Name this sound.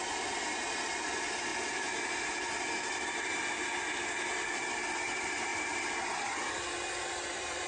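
blower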